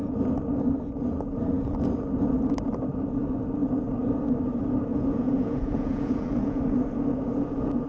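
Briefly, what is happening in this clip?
Steady wind rumble and tyre road noise on a bike-mounted action camera while riding a road bicycle at speed.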